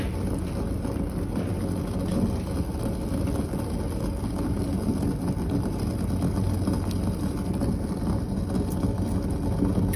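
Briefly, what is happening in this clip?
Knife slicing lemongrass stalks on a plastic cutting board, a run of sharp cuts.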